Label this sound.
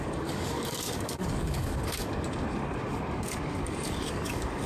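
branches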